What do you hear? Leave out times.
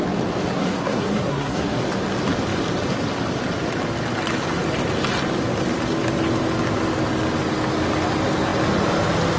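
Heavy tractor-trailer's diesel engine running at low speed, its engine note slowly rising and falling, over the hiss of tyres on a wet road.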